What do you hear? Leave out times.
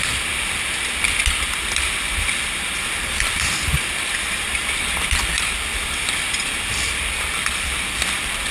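Ice skate blades on the rink ice with each skating stroke.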